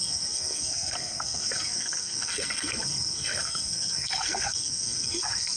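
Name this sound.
insects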